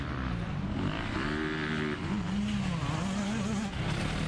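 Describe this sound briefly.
Motocross bike engines revving hard and easing off again and again as riders take jumps on a dirt track.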